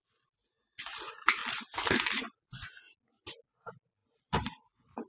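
Thin Bible pages being leafed through: paper rustling for a second or so starting about a second in, then a few small scattered clicks and knocks.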